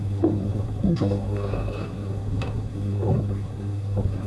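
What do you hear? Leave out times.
A spotted auger shell (Oxymeris maculata) turning in a ceramic bowl of water as a screw pump: water sloshing and gurgling, with repeated clinks and knocks of the shell against the bowl. A steady low hum runs underneath.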